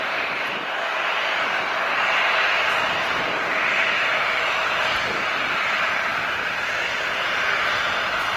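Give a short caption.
Airbus A380's four jet engines at takeoff thrust.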